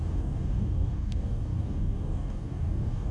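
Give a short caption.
A steady low rumble with a few faint ticks over it.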